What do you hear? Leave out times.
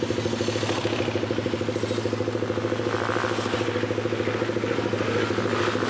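Street traffic: motorcycles and a van passing close by, over the steady hum of a small engine idling nearby.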